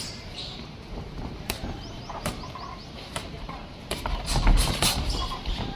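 Boxing gloves landing punches during a sparring round: scattered sharp smacks, then a louder flurry of strikes over a low rumble about four and a half seconds in.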